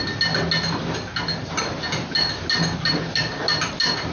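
Metal spoon stirring milk in a glass tumbler, clinking against the glass about three times a second, each clink leaving a short ringing tone.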